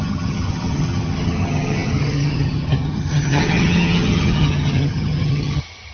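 A motor vehicle engine running loudly and steadily, cutting off abruptly near the end.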